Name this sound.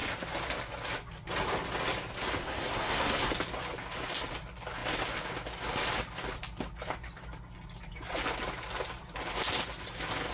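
scissors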